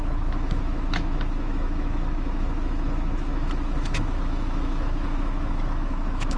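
A Rosenbauer fire truck's engine runs steadily, with a few faint clicks.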